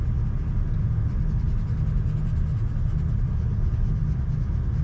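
Steady low rumble of background noise, with faint, quick scratching of a colored pencil stroking on paper from about a second in.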